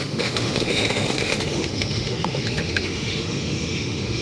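Loose crushed-rock gravel clicking and crunching as a toy car is pushed over it and handled, with scattered small clicks over a steady background hiss.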